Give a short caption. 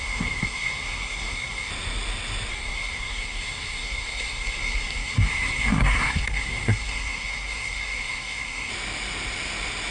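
Flash-flood water rushing steadily through a narrow rock gorge, the muddy flow carrying a mat of logs and branches.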